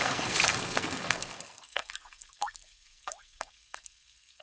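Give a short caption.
Splashing water fading away.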